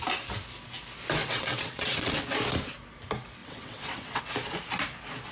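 Handling noises from boxes and packaging on a desk: scattered light knocks, clicks and rubbing, irregular and a dozen or so in all.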